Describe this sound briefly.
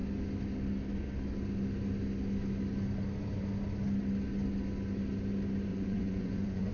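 Kubota M7172 tractor's four-cylinder turbo-diesel engine running at a steady pitch under load, pulling a plough, heard from inside the cab.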